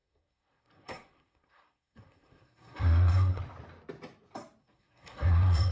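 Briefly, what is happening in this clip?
Two pulls on the recoil starter of an old Polaris Trans Sport snowmobile's two-stroke twin-cylinder engine, a cold start.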